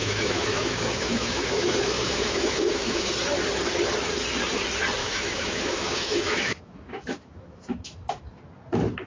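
Water spraying from a garden hose nozzle into a plastic mop bucket, a steady hiss that cuts off abruptly about six and a half seconds in. After it, a few light knocks and clicks from the mop and bucket.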